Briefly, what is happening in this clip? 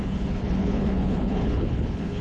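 Wind buffeting the microphone, a dense low rumble, over a steady low hum.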